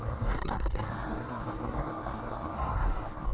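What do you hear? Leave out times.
Road and engine noise of a car driving in city traffic, heard from inside the car through a dashcam microphone.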